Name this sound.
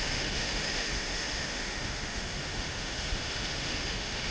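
surf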